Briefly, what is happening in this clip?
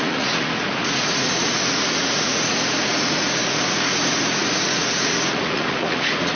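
Spray gun misting activator onto hydrographic film floating on the dip-tank water.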